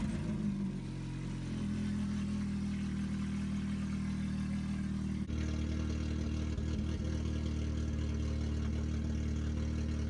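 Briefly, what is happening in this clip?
Mitsubishi Eclipse's 2.0-litre DOHC 16-valve four-cylinder (420A) idling just after starting, breathing through a freshly fitted cold-air intake with a cone filter.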